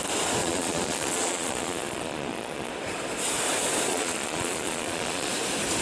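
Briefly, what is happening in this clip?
Storm surf breaking and washing up a sandy beach in a continuous rush, with wind blowing.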